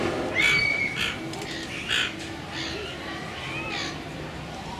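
Silver gulls calling: four short calls, the first about half a second in and the last after about four seconds.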